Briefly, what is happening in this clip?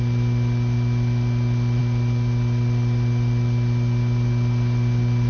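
Steady electrical hum on an old film soundtrack: a strong low hum with several fainter higher tones over a faint hiss, unchanging throughout.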